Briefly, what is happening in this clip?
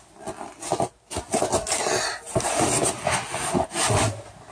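Irregular thumps, knocks and rustling of a child's body, hands and clothing moving on a gym mat during a backward roll into a push-up position.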